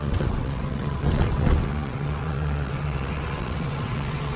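Truck engine running steadily as the truck drives slowly, with a few knocks or rattles about one and a half seconds in.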